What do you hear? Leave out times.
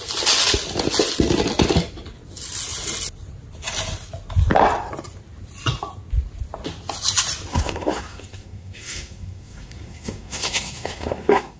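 Slime and soft clay being handled and pressed into a glass tray.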